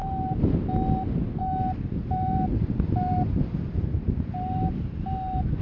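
Paragliding variometer beeping in short, evenly spaced mid-pitched beeps, seven of them with a pause about two thirds of the way through, over loud wind noise on the microphone. The beeping is the vario's climb tone, the sign that the glider is rising in lift.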